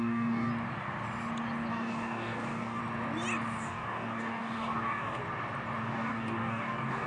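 Distant, indistinct chatter of a small group of people, with a steady low hum underneath and a few short high squeals.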